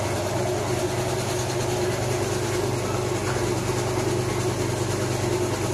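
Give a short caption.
Barcode sticker making machine running with a steady, even hum of motors and rollers.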